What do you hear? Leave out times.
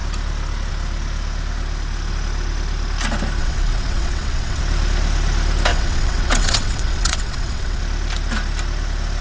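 MTZ 552E tractor's diesel engine running steadily, driving the Posch HydroCombi 22 log splitter.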